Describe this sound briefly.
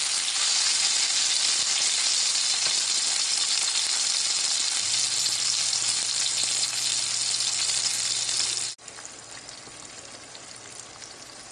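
Meat patties frying in oil in a nonstick frying pan.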